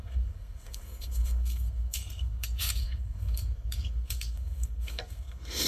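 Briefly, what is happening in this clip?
Hand tap cutting threads into a drilled hole in the steel side panel of a JQ400 mini skid steer: faint, scattered scraping clicks as the tap wrench is turned.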